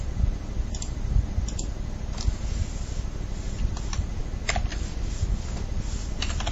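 Computer mouse clicks and keyboard keystrokes: a few scattered single clicks, then a quick run of typing near the end, over a faint low hum.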